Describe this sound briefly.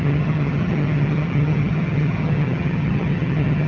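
Automatic tunnel car wash heard from inside the car.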